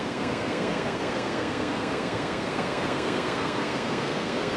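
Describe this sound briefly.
Steady, even wash of sea surf breaking along a sandy beach.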